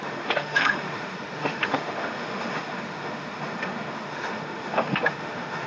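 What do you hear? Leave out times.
Pickup truck pushing snow with a front-mounted plow, heard inside the cab: low steady running noise with scattered knocks and rattles.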